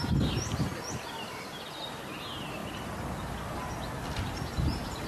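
Small songbirds chirping and twittering, a scatter of short high chirps and rising notes, over steady outdoor background noise. A few dull low thumps come at the start and about four and a half seconds in.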